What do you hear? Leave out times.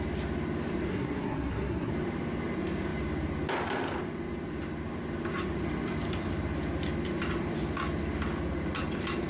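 Metal tools and automatic transmission parts clinking and knocking against the aluminium case now and then while it is being taken apart.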